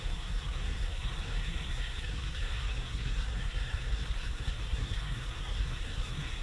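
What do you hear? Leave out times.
Suzuki GS500E's air-cooled parallel-twin engine running steadily while riding along the road, with heavy wind rumble on the camera's microphone.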